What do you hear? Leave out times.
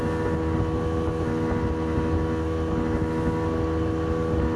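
70 hp outboard motor running steadily at speed under load, towing a banana boat, a constant engine drone over the rush of the boat's wake.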